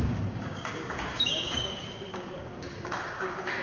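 Table tennis rally: a run of sharp clicks as the celluloid-type plastic ball strikes rackets and table, with a short low thump just after the start and a brief high squeak about one and a half seconds in, over the murmur of voices in a large hall.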